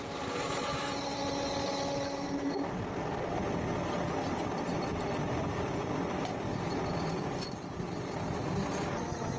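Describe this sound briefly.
A valve-seat cutting machine's spindle running, its cutter machining the valve seats of a diesel cylinder head with a whining, chattering metal-cutting noise whose pitch shifts several times.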